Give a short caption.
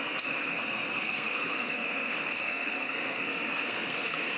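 Propane burner of a drum-type vegetable and chile roaster firing steadily, a constant rushing flame noise, with a few faint clicks.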